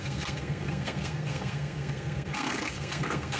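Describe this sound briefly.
Glossy paper brochure rustling and crinkling as it is handled and folded, in scattered short rustles.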